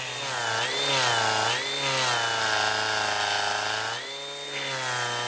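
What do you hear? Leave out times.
Cordless drill spinning a small supercharger by its pulley, with the drill motor and supercharger rotors whining.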